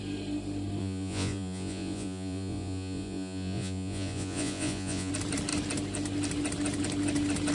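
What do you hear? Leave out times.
Sewing machine stitching a seam through vinyl: a steady motor hum under a rapid, even ticking of the needle.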